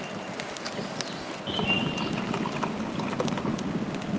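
Wood campfire crackling with scattered sharp pops, and a thin, steady high whistle about two seconds in.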